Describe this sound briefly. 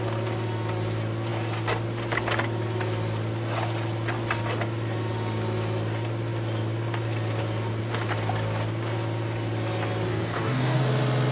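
Case CX17C mini-excavator's diesel engine running steadily under digging load, with knocks and scrapes of the bucket in the dirt.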